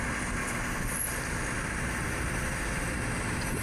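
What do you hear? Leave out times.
Steady low rumble of engines and machinery on a cargo-ship quay, with a faint steady hum under it.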